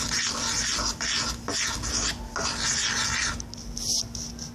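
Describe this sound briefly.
Knife blade stirring and scraping crushed graham cracker crumbs in a bowl.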